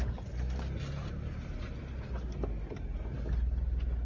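Steady low rumble of a Jeep driving slowly on a snowy trail, heard from inside the cabin. Scattered short knocks and thuds against the body come at uneven intervals, with several in the first second and a couple near the end.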